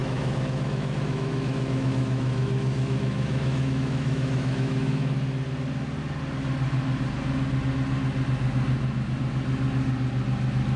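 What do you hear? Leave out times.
Gravely zero-turn riding mower's engine running steadily at mowing speed while it cuts thick grass.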